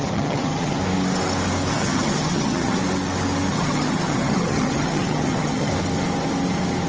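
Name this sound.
lawn tractor engine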